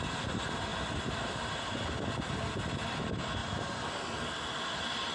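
LNER A3 steam locomotive Flying Scotsman standing in steam, giving a steady hiss and rumble, with a handful of irregular low knocks about halfway through.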